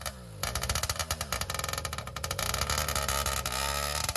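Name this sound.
bicycle engine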